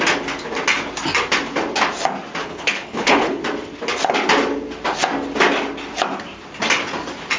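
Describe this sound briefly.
A steel cleaver chopping banana flower on a wooden chopping board.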